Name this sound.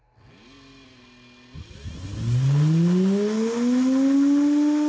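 electric motor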